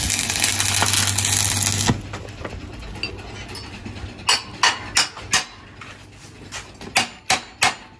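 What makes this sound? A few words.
welding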